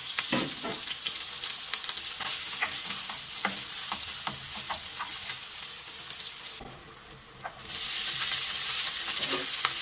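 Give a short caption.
Utensils clinking and knocking against pans.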